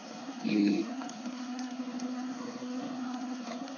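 Computer keyboard being typed on: scattered, light keystroke clicks over a steady low hum.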